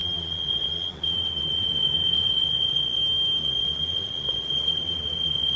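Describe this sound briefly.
Ishibue (Japanese stone flute) blown in long, steady high notes.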